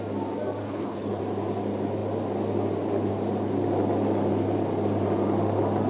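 Steady low electrical hum under a rumbling drone that slowly grows louder, on an old sermon recording.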